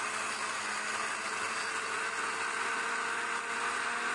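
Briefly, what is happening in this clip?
Electric blender grinding dry eggshells into powder.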